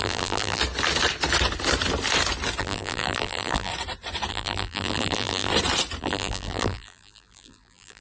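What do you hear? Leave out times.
Peach-faced lovebird tearing at a kraft-paper bag with its beak: quick, irregular crackling and rustling of paper. Lovebirds cut strips like this as nesting material.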